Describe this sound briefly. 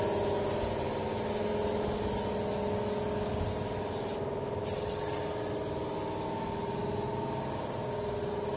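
Gravity-feed paint spray gun hissing as it sprays epoxy primer, in stretches broken by several short pauses, over the steady hum of an air compressor running.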